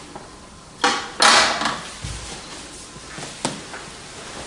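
A few sharp clicks and knocks of handling, the loudest two close together a little over half a second in, with fainter ones later.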